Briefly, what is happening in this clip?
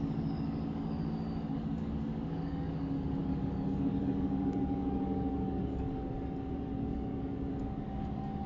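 MAN Lion's City city bus (NÜ 323) on the move, heard from inside: engine and drivetrain running steadily.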